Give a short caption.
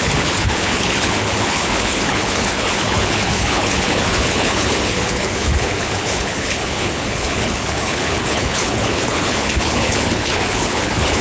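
Steady rain falling on wet paving and puddles, with scattered sharper drips. There are a few low thumps.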